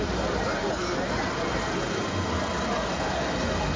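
Fendt tractor's diesel engine running close by, a steady low rumble, with people's voices around it.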